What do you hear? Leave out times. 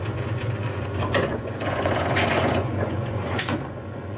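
Metal clanking and knocking as a lathe faceplate is fitted and a flywheel casting is clamped to it.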